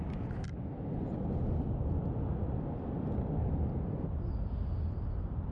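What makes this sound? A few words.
traffic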